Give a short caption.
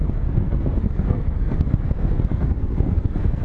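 Steady rush of airflow buffeting a GoPro camera mounted on a Multiplex Cularis RC glider in flight, strongest in the low rumble, with no motor whine.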